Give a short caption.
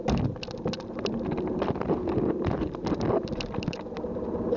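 Sóller electric tram running, heard from inside the car as a steady hum.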